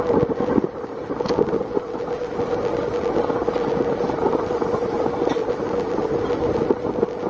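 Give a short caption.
Sightseeing boat's engine running steadily: a constant hum with a rumbling wash of noise under it.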